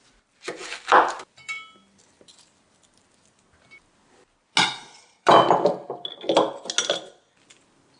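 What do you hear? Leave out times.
Kitchen knife chopping garlic chives on a wooden cutting board, in runs of quick knocks, amid scattered clinks and knocks of bowls and the board being handled.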